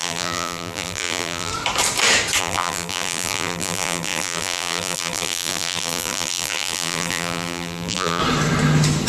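Plastic vacuum-seal bag crinkling and crackling in irregular small taps as it is slit open and handled on a cutting board, with one sharp, louder knock near the end.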